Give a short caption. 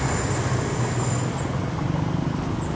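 Street traffic: motorbikes and cars passing.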